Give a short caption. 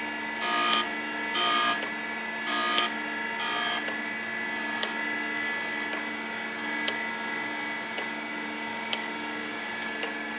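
Surface grinder running with flood coolant.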